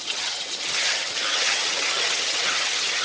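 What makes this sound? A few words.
sizzling food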